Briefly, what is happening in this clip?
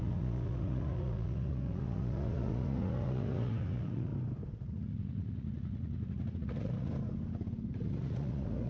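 ATV engine revving up and down under load.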